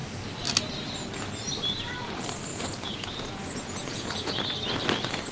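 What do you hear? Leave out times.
A plastic courier mailer bag crinkles and rustles as hands open it.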